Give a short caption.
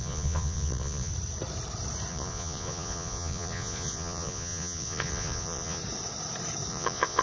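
Insects chirring in a steady, high-pitched drone.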